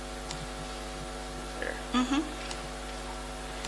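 Steady electrical mains hum from the sound system, with a brief faint voice about two seconds in.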